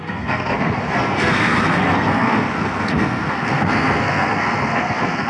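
Large steel gantry structure collapsing: a swelling rushing din of twisting, falling steelwork, with sharp metal crashes a little past halfway.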